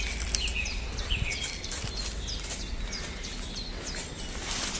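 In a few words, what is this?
bird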